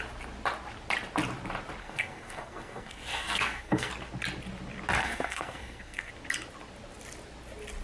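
Close-up chewing of loaded tortilla-chip nachos: a string of irregular sharp crunches, loudest a little past the middle.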